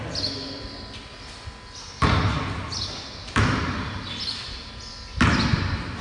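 Basketball bouncing on a concrete floor in a large, echoing garage, about six uneven bounces, each a sharp thud with a long fading tail.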